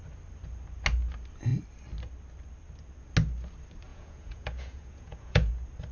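Sharp plastic-and-metal clicks as a small prying tool works the plastic latches on an LCD panel's metal frame: three loud clicks about two seconds apart, with fainter taps between them.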